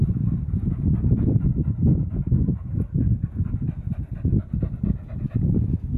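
Wind buffeting the camera microphone: gusty, uneven low rumbling.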